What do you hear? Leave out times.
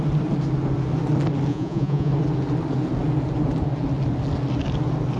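A mass of honeybees buzzing in a steady, unbroken hum, with wind rumbling on the microphone underneath.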